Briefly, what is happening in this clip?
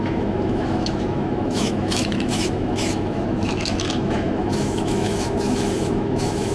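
Aerosol can of copper weld-through primer being sprayed in many short, irregular hissing bursts over a steady low hum.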